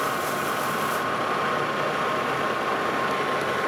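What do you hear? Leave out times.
Lodge & Shipley engine lathe running, taking a 25-thousandths facing cut across the back of a turned flange: a steady whine with a noisy hiss on top.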